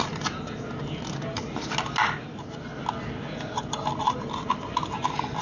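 Fingernails picking and scratching at a plastic Foodie Roos toy capsule while trying to pry part of it off: small scrapes and clicks, one sharper click about one and a half seconds in, then a run of quick faint ticks.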